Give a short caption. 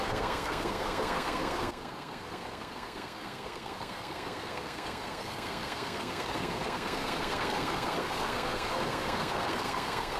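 Steady patter of falling rain.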